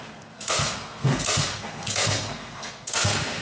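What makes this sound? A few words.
slide hammer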